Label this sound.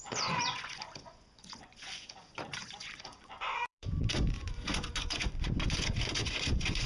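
rooster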